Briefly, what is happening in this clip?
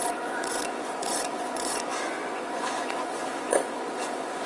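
Rotating diver's bezel of a Seiko SKZ327K1 Stargate watch being turned by hand, ratcheting.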